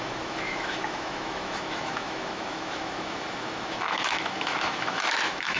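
Anti-static plastic bag crinkling in a cluster of short rustles as a motherboard is shifted on top of it, starting about four seconds in and lasting about two seconds.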